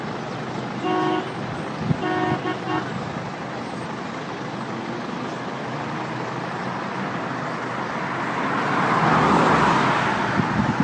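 Car horn honking, one toot and then a few quick toots about a second later, over steady road-traffic noise. A rushing noise swells and fades near the end.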